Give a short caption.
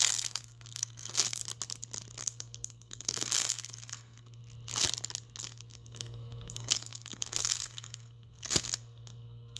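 Clear plastic bag crinkling and rustling in irregular bursts as a squishy toy is handled and unwrapped inside it.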